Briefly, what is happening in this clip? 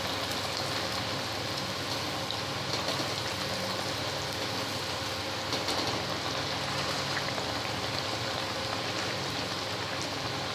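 Aloo puri dough deep-frying in hot oil in a steel wok: a steady sizzle of bubbling oil.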